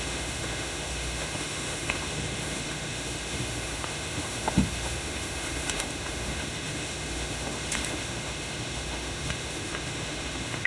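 Curry gravy simmering in a steel kadai with a faint, steady bubbling as pieces of fish are added. A spatula clinks sharply against the pan once near the end, followed by a few lighter knocks.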